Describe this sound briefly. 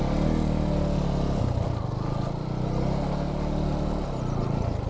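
TVS Apache RTR 200 4V's single-cylinder engine running as the bike is ridden over a rough dirt track. The revs rise and fall several times as the throttle is opened and eased.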